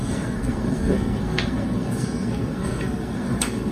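Eating sounds at a table: two short sharp clicks, about one and a half seconds in and near the end, from forks and mouths over a steady low hum.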